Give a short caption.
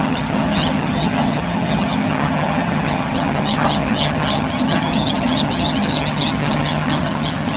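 Birds calling outdoors.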